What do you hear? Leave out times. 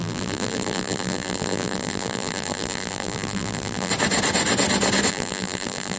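Carbon pencil shading on grainy Canson Mi-Teintes paper.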